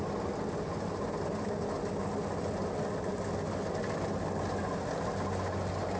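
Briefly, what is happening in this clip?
Kubota DC70 combine harvester running close up, its diesel engine and threshing machinery going at a steady, unchanging pitch.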